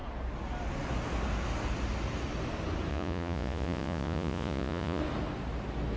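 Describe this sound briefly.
Busy city street ambience: steady road traffic noise mixed with indistinct voices of passers-by.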